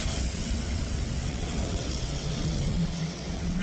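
Street traffic going by: a steady mix of engine and road noise, with a low, even engine hum coming up out of it about three seconds in.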